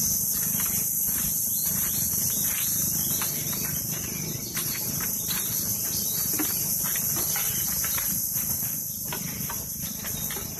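Steady high-pitched insect drone, the shrill calls of insects in the mangroves running unbroken, with irregular soft knocks of footsteps on a bamboo slat walkway beneath it.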